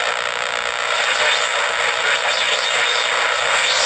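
Homemade AM radio (TA7642 receiver chip driving an LM386 amplifier and small speaker) playing loud static hiss with crackle while its tuning knob is turned.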